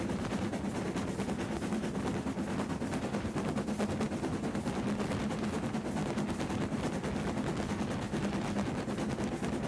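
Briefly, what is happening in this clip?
LMS Black Five two-cylinder 4-6-0 steam locomotive running at speed, heard from a carriage close behind: a loud, steady, rapid chatter of exhaust beats and wheels on the rails, mixed with wind rushing over the microphone.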